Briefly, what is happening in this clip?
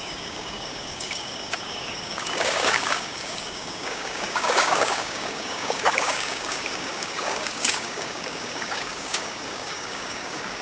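Water sloshing and splashing in a few short bursts, over a steady faint high hiss.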